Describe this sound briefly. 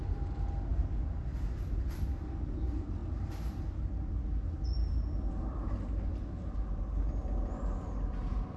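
Steady low engine rumble with a faint whine that slowly drops in pitch, and a few light ticks.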